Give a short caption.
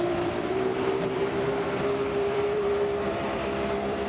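Mercury 225 hp direct-injection outboard running at speed, pushing the boat along the river.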